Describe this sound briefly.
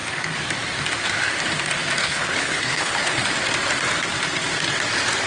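HO-scale model freight cars rolling along the track: a steady rattle of many small clicks from the wheels.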